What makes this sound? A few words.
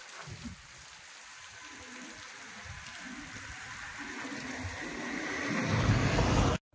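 rain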